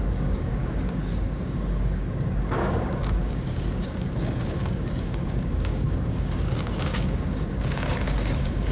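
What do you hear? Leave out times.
Plastic stretch film being pulled off its roll and wound round an inflatable pipe packer.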